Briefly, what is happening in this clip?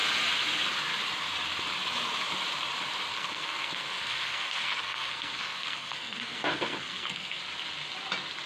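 Marinated mutton sizzling hard as it hits hot oil in an aluminium kadai, the sizzle slowly dying down.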